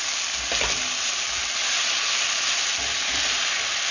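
Sliced onions, okra and peppers sizzling steadily in hot oil in a stainless steel pan, stirred with a silicone spatula that knocks softly against the pan a few times.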